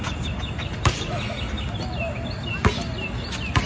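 Basketball bouncing on an outdoor hard court: three sharp smacks, a loud one about a second in and two lighter ones near the end as the ball is dribbled.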